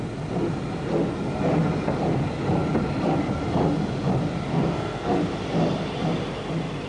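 Ex-LSWR T9 4-4-0 steam locomotive drawing a train of coaches out of a station, with a continuous uneven run of beats.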